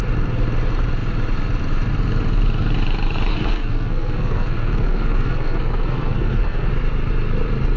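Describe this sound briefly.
A small engine running steadily at an even speed.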